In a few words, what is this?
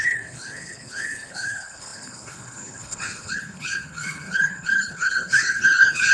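animal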